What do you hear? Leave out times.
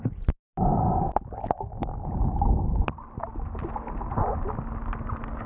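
Muffled underwater sound picked up by a camera in its waterproof housing: water gurgling and sloshing around it as a swimmer moves and dives, over a steady low hum.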